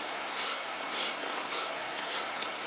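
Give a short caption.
A bristle grooming brush stroking through a kitten's fur.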